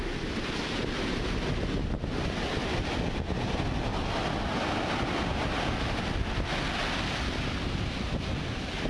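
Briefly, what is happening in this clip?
Rough storm-driven ocean surf breaking and washing up the beach, with gusty wind buffeting the microphone.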